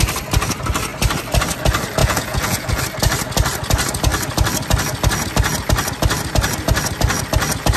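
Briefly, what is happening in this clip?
Kubota E6 six-horsepower single-cylinder kerosene stationary engine running steadily.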